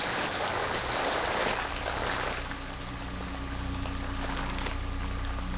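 Helium hissing out of the neck of a foil balloon as it is breathed in, loud for the first two and a half seconds, then a fainter steady hiss.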